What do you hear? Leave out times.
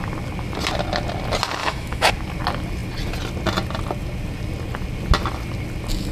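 Wooden spoon stirring soft tofu stew in a Korean earthenware pot (ttukbaegi), with scattered sharp knocks and clicks of the spoon against the pot.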